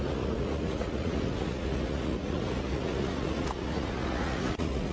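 Ocean surf washing against rocks below, with wind buffeting the microphone: a steady, even rush of noise.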